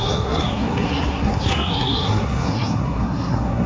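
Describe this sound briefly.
Birds calling repeatedly.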